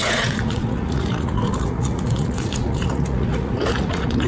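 Someone biting into a crispy fried crab rangoon, with one loud crunch right at the start, then faint chewing with small crunches.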